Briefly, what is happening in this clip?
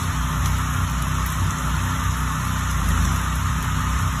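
The small gasoline engine of a soft-wash pressure-washing rig runs steadily at an even speed, with the hiss of water spraying from the hose on top.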